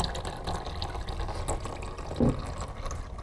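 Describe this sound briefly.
Engine coolant draining from a motorcycle's drain into a plastic basin in a steady splashing stream.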